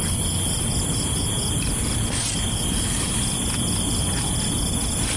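Crickets chirring steadily, a high, evenly pulsing insect chorus, with one faint tap about halfway through.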